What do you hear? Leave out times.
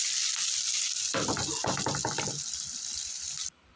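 Diced meat cubes frying in hot oil in a nonstick pan.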